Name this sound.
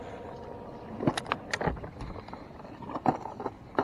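fishing reel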